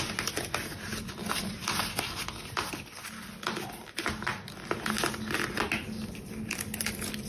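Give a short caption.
Paper rustling and crinkling as a rolled paper sword and its green paper handle are handled, fitted together and pressed down, with scattered small taps and clicks against the tabletop.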